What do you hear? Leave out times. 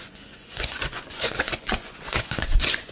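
Cardboard box being torn open by hand along its tear strip and its layers peeled apart: stretches of ripping and rasping paper fibre, with sharp snaps and clicks.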